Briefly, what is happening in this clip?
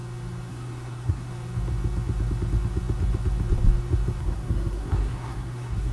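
A steady electrical hum.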